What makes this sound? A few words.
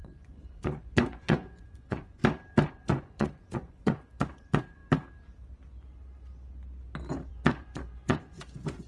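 knife chopping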